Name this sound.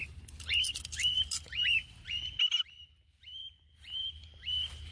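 cockatiel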